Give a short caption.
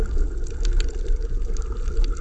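Underwater sound through a GoPro's waterproof housing: a steady muffled rumble of moving water, with scattered sharp clicks throughout.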